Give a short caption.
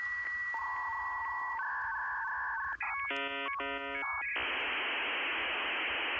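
Dial-up modem handshake over a phone line: a steady high tone and warbling beeps.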